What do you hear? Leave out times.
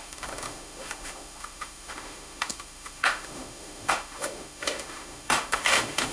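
A few sharp, scattered plastic clicks as a plastic pry tool works the clip tabs of a Nespresso Vertuo coffee machine's plastic base cover, the cover unclipping from the body.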